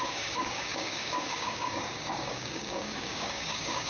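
Grated potato, onion and peanuts sizzling as they fry in a stainless steel kadai, stirred with a wooden spatula that scrapes the pan in many short strokes.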